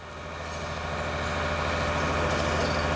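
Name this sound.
engine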